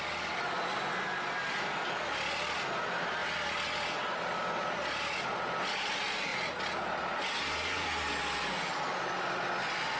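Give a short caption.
A band sawmill cutting through a log.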